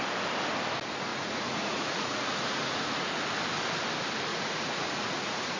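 Steady rush of flowing river water, an even hiss that neither rises nor falls.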